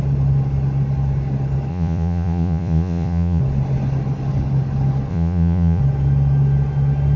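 A car driving along a road: a steady engine and road drone with a constant deep hum, starting abruptly at a cut and holding unchanged.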